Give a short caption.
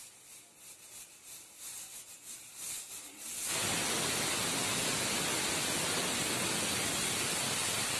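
Pressure cooker whistle blowing off steam.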